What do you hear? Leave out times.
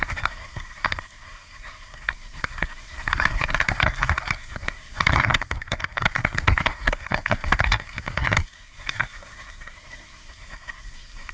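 Mountain bike ridden fast down a dirt singletrack: tyres rumbling over the trail while the bike rattles and knocks continually over bumps and roots, with wind on the microphone.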